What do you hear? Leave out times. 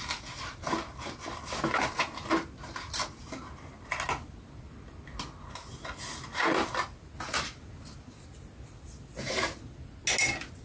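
Cardstock being folded and pressed by hand into a small gift box: scattered paper rustles and crinkles with quiet gaps between.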